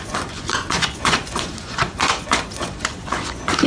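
A deck of baralho cigano (Lenormand) cards shuffled by hand: a run of irregular soft card flicks and taps, roughly three a second.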